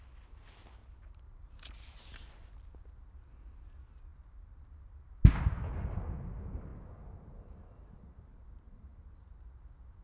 variation from trieste notebook ... fragment from one hour reading performance Secret listening to Eurydice 11